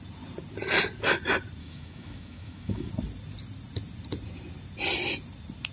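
Labrador Retriever sniffing: three quick sniffs about a second in, then a single longer breathy puff of air about five seconds in.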